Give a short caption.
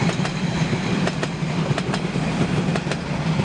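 Carriages of a narrow-gauge steam train rolling past close by, a loud rumble with wheels clicking over the rail joints.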